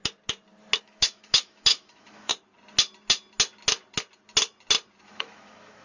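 A hammer strikes the valve plate and cylinder head of a cut-open Bristol hermetic reciprocating compressor to knock it loose. About fifteen sharp metallic blows, roughly three a second, each ringing briefly, with a short break in the middle.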